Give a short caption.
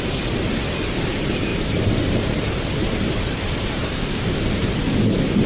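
Stormy wind blowing steadily.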